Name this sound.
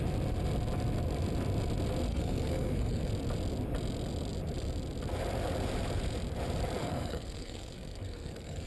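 road noise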